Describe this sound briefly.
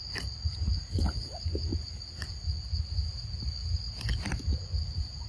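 Steady high-pitched drone of insects in the forest, with many scattered short clicks, knocks and rustles and a constant low rumble underneath.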